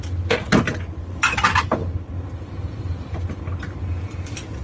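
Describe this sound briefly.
Metal hand tools and scrap ballast parts handled on a wooden workbench: scattered clicks and clatter.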